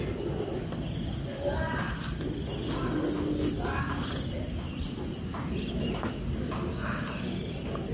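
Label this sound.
insect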